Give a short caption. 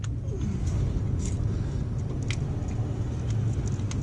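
A steady low rumble, with scattered light clicks and small knocks as heavy starter cables are handled under the bus.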